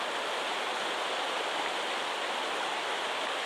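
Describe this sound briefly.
Mountain stream rushing steadily over a rocky riffle close by, an even, unbroken rush of water.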